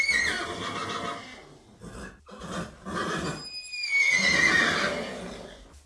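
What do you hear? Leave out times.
Horse whinnying.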